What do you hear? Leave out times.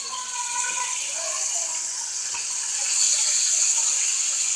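Chicken thighs frying in a pan of hot oil.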